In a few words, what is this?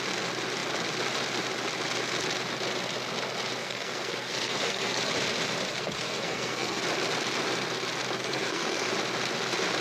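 rain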